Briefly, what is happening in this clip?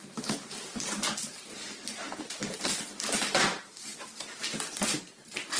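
Scissors cutting through a cardboard box, the cardboard crackling and scraping in irregular bursts as the blades work through it.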